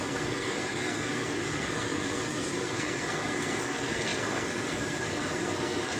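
Stir-fry of vegetables, chicken and meatballs sizzling and bubbling in a wok over the stove, a steady unbroken hiss.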